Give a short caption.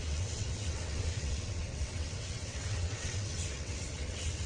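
Double-stack container well cars of a Union Pacific intermodal freight train rolling past, a steady low rumble of steel wheels on rail.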